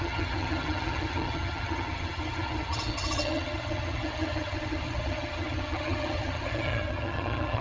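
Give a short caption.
MAX light rail train running along the track.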